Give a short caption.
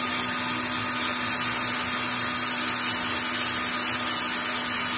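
Small electric motor running steadily with a hum and a hiss, spinning a pool cue shaft while sandpaper on a block trims the mushroomed edge of its leather tip.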